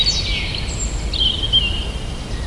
Unnamed Road, Forbach, Deutschland - Rote Lache - Black Forest, morning birds
Black Forest morning atmosphere, birds
Forbach, Germany, 24 April 2019